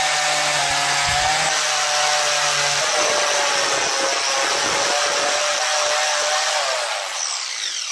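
Motor-driven spinning brush wheel running with a steady whine and a scouring hiss as a threaded steel collar from a hand drill is pressed against it to strip rust. Near the end the pitch falls and the level sags, then the sound cuts off suddenly.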